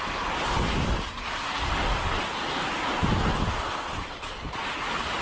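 Wind blowing across the microphone: a steady rushing hiss with uneven low rumbling gusts.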